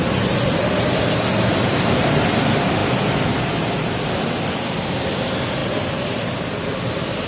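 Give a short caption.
A pack of go-kart engines running together, a dense, reverberant din in an underground car park.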